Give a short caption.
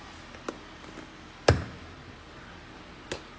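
Spice containers handled at a stainless steel mixing bowl: a few sharp taps and knocks over faint room tone.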